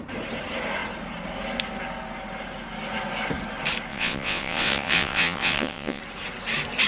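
Milwaukee cordless drill running with a 3/16 in bit, drilling rivet holes through a leather strap: a steady motor whine, with irregular clicks and rattles in the second half, stopping shortly before the end.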